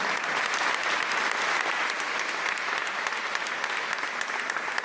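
A crowd applauding: many people clapping together, with a number of louder single claps standing out from the mass.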